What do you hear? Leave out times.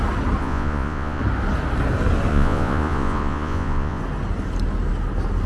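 Street traffic with wind rumbling on the microphone: a car passes close by.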